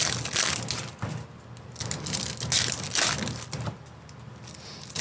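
Foil wrappers of Topps Chrome trading-card packs crinkling and tearing as the packs are ripped open, in several short bursts, then a brief lull near the end.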